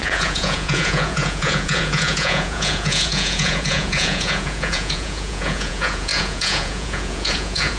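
Rapid, irregular small clicks and ticks from the threaded wall spindle of a black metal pressure-fit stair gate being screwed out by hand to tighten the gate against the wall.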